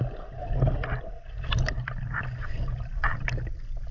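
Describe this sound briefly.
Water gurgling and sloshing around a diver, heard muffled underwater, with a steady low rumble and scattered sharp clicks throughout.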